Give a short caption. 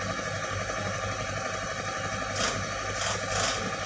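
Mini excavator's diesel engine idling steadily.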